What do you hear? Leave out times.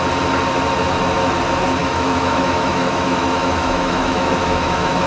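Diode laser engraver running while it marks steel: a steady whir from its cooling fan and motors, with a constant high whine.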